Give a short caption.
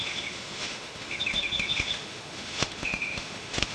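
Forest birds calling over and over: short upswept chirps and quick trilled phrases in a repeating pattern.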